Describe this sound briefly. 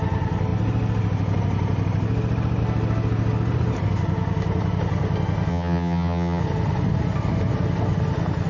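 Large adventure motorcycle engine running steadily while the bike is ridden, with only slight changes in engine note.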